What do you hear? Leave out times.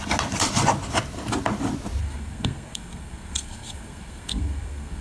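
Small clicks and taps of two CR2032 coin-cell batteries and the plastic sound-valve module of a Bialetti Moka Sound being handled in the fingers.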